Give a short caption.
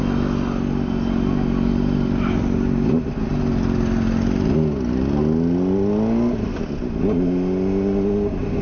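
Honda CBR600RR's inline-four engine running at steady revs under the rider.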